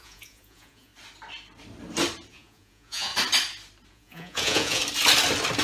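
Washing up at a kitchen sink: a sharp clatter of dishes about two seconds in, then bursts of running tap water, the longest near the end.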